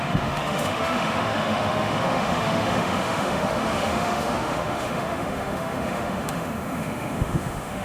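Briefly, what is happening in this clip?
Boeing 767-200 jet engines heard from a distance during the landing roll-out.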